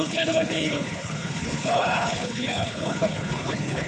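A person speaking in Telugu, with a steady low rumble of background noise underneath.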